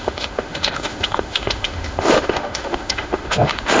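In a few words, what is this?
noodle slurping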